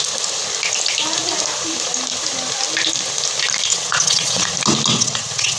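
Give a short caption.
Egg pakoras deep-frying in hot oil: a steady sizzle with frequent small pops and crackles.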